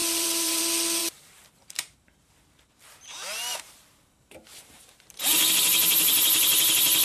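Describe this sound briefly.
Cordless drill boring a hole in a glass bottle, run in about six separate bursts.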